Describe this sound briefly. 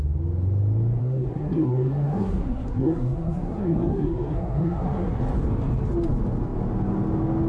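Subaru WRX STI's turbocharged 2.5-litre flat-four, in SI-Drive Sport mode, pulling at full throttle from a standstill through a 0–60 mph run, heard from inside the cabin. The engine note rises again and again as it climbs through the gears, with short breaks at the upshifts.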